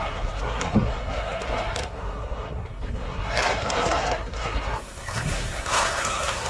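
Sea water lapping and trickling against the hull of a small boat, over a steady low rumble.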